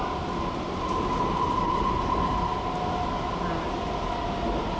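Stockholm metro (tunnelbana) train running through the tunnel, heard from on board: a steady rumble with a high tone running through it that grows louder about a second in and eases off again.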